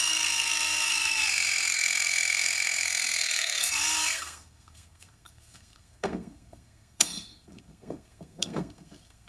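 Milwaukee M12 press tool's motor and hydraulic pump running through a press cycle on a 3/4-inch copper fitting. It makes a steady whine that drops slightly in pitch as the jaws close under load, rises briefly, then cuts off about four seconds in. A few clicks and knocks of handling follow.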